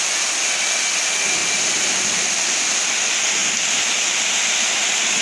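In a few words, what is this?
rain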